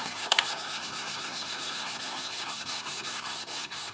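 Quick back-and-forth scrubbing of a wooden tabletop's edge with a pad held in a gloved hand, lifting paint softened by chemical stripper: steady rubbing at several strokes a second.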